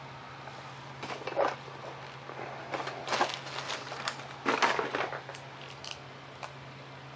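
Hand tools being picked up and handled among other tools on a carpeted floor: a few short bursts of rustling and clatter with scattered light clicks. A steady low hum runs underneath.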